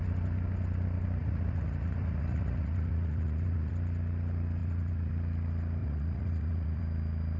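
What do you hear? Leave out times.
Honda Varadero XL1000V's V-twin engine running steadily while riding.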